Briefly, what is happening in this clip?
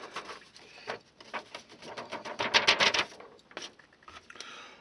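Small handling noises at a workbench: a small paintbrush scratching and dabbing dry rust powder onto a textured styrene model load, with scattered sharp taps and clicks.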